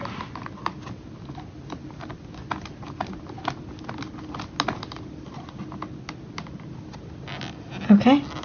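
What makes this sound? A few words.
ink pad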